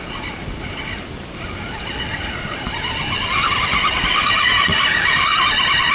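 Electric motor and gear whine of an Axial Wraith RC rock crawler, wavering in pitch with the throttle and growing louder as it drives through the puddle toward the microphone. One sharp click about four and a half seconds in.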